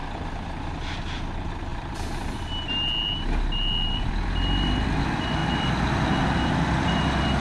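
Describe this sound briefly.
2008 Mercedes-Benz Actros 3331 tanker truck's V6 diesel engine running as the truck drives slowly.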